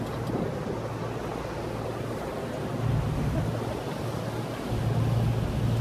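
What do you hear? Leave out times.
Wind buffeting the microphone in gusts on the open deck of a river tour boat under way, over a steady rush of water and boat noise.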